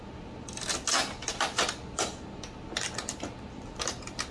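Blue shipping tape being peeled off the plastic housing of an Epson XP-15000 printer. A few short rasps and clicks come about a second in, followed by scattered taps and clicks of hands on the plastic.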